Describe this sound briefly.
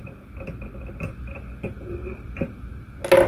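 Small clicks and clinks of fly-tying tools being handled at the vise.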